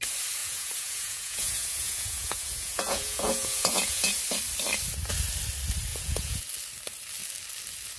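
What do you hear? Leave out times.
Vegetables frying in olive oil in a hot wok.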